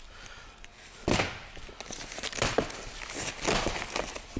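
Cardboard boxes being handled and set down: several sharp knocks and thumps, with cardboard rustling between them.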